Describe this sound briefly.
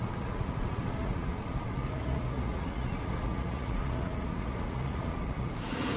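John Deere 8270R tractor engine running steadily under load, heard from inside the cab while pulling a seed drill.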